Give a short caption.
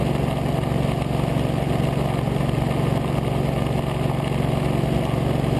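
Hovercraft engine running steadily at speed, a loud, even drone with a constant low hum and no change in pitch.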